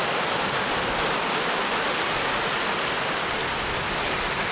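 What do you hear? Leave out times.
Small waves breaking and washing up a shallow sandy beach.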